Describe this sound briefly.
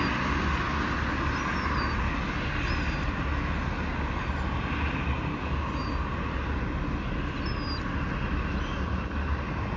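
Steady low outdoor rumble.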